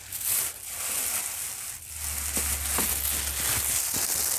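Clear plastic storage bag crinkling and rustling as it is handled and lifted, with irregular crackles throughout.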